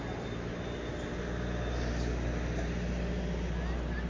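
A motor vehicle engine running close by, a steady low hum that grows slightly louder through the middle, over general street noise.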